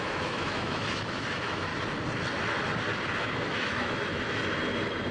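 Jet engines of an easyJet Airbus A320-family airliner at take-off power, a loud, steady rush as it begins its take-off roll. A thin high whine joins about three and a half seconds in.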